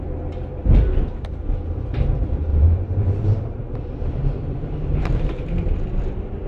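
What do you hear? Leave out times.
Budapest Metro line 2 train heard from inside the car as it pulls away from a station: the traction motors' whine rises in pitch as it accelerates.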